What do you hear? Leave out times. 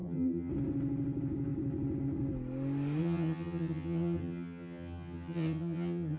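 Ferrari F40's twin-turbo V8 revving up and down with tyre squeal as the car spins donuts.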